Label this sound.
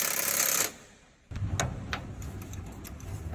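gearbox parts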